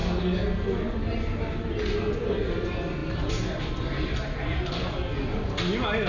Elderly welfare gathering hall, A group of elderly are playing chess, Sing karaoke, Binaural recordings, Sony PCM D100+ Soundman OKM II